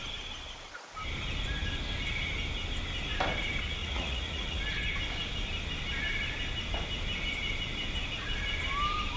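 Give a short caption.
Outdoor woodland ambience of birds and insects.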